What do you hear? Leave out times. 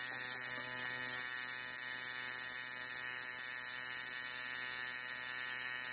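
AC TIG welding arc on aluminium from a compact NST AC/DC 250FD inverter welder: a steady, even buzz held without a break.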